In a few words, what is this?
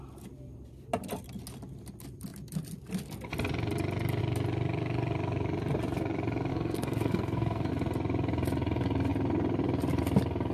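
boat engine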